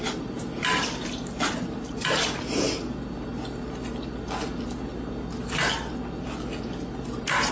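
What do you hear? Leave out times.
A dog eating and drinking from stainless steel bowls.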